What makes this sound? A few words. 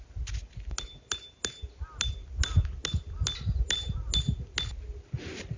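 hammer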